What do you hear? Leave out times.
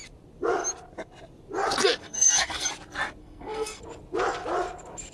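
A dog barking repeatedly in short, irregular barks.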